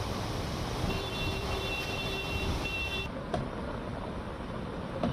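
Rain and traffic on a flooded street: a steady rushing wash of water noise. A high steady tone is held for about two seconds in the first half. After a cut, the water noise goes on with a couple of faint knocks.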